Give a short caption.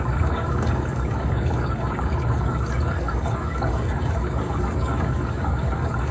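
Steady rush of water circulating through the compost water heater's tank and pipes, driven by its pump, with a low hum underneath and no change throughout.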